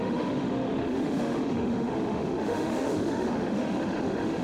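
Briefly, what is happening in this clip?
A CSX freight train's hopper cars roll past at close range and at speed, making a loud, steady rumble, with the wheels clacking over the rail joints again and again.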